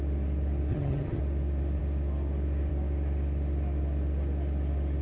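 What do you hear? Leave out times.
Heavy site machinery engine running steadily with a deep, even drone, holding a constant speed while a precast concrete chamber ring hangs on its lifting chains.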